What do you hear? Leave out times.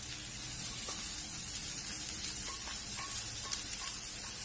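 Broccoli and carrots sizzling in oil in a frying pan with a steady hiss, stirred with a spatula that scrapes and taps the pan now and then.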